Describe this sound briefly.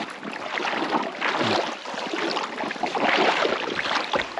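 Legs wading through a shallow, rocky creek.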